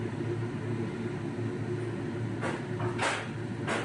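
Steady mechanical hum and rush from a commercial kitchen's exhaust hood and gas burner under a large aluminium pot of rice at a rolling boil. Three short sharp sounds come about two and a half to three and a half seconds in.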